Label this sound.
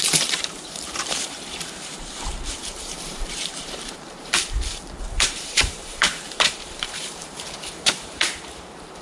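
wood chopping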